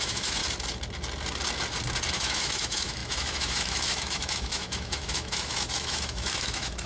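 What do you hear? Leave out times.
A sheet of paper rustling and crinkling as it is folded into a chute and handled over a foil tray, with fine black glitter sliding off it back into its jar.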